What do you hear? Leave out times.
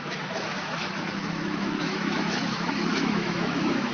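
Outdoor background noise.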